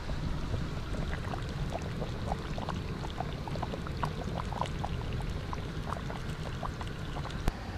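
Pot of stew boiling over a small wood fire: a steady bubbling with many small pops over a low rumble. It cuts off about seven and a half seconds in, leaving a quieter steady background.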